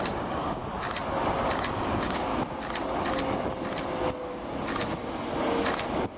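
Boeing 747-8's four GEnx jet engines passing low on landing approach, a loud steady rumble with a faint tone that dips slightly in pitch. Wind buffets the microphone in short gusts.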